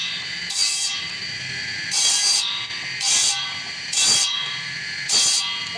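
Electric motor spinning an abrasive disc with a steady whine, while bamboo is pressed against the disc six times in short, harsh grinding rasps about once a second.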